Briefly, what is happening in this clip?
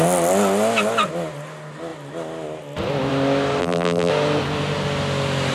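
Classic rally cars, among them a classic Mini, driven hard past the microphone one after another, engines revving up and dropping back through gear changes, with some tyre squeal.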